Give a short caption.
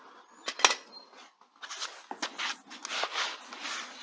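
Handling noise as an alloy wheel with an off-road tyre is lifted onto a van's hub.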